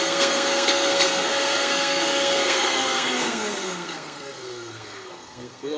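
Electric mixer grinder (mixie) running at a steady pitch while grinding coriander chutney, with a few light ticks from the jar. About two and a half seconds in it is switched off, and its motor winds down with a falling whine until it stops.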